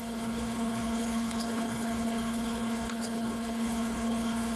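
Acer AGS-1020 hydraulic surface grinder running under power with its table stroking: a steady machine hum with a faint click about every second and a half.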